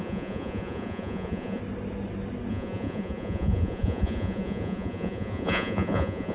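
Southeastern Class 376 Electrostar electric multiple unit pulling slowly out of the platform: a steady electric traction hum with a few low thuds, then two sharp clicks about half a second apart near the end, the loudest sounds.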